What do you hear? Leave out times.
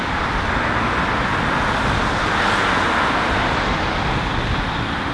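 Road traffic driving round a roundabout: cars, vans and lorries passing with engine and tyre noise.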